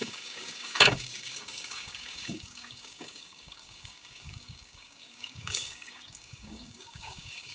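Water from a garden hose spraying and splashing onto a backhoe loader's cab and bodywork, a steady hiss, with a loud knock about a second in and a smaller one near six seconds.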